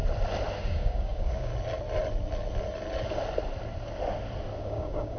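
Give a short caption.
Wind rumbling on the microphone over a steady mid-pitched hum, with faint brief rustles or scrapes now and then.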